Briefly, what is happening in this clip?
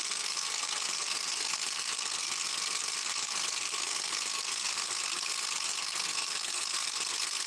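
Ford 4.6-litre V8 idling with a steady, rapid valvetrain clatter from the lifters and rockers. This is the sign of an oil restrictor blocked by gasket material, leaving one cylinder head's cam and lifters without oil.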